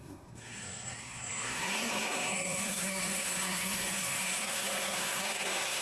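Walkera X350 Pro quadcopter's motors and propellers spinning up for takeoff: a whine rising in pitch and loudness to a peak about one and a half seconds in, then a steady hum as it climbs and flies.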